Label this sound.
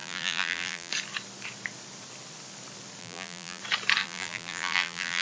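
raccoon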